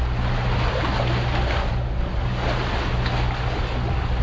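Wind on the microphone and water rushing along the hulls of a sailing catamaran under way, over a steady low rumble.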